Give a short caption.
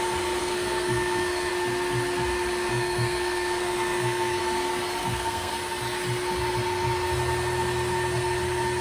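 Corded electric drill running at a steady speed with a continuous motor whine, its chuck turning a threaded rod.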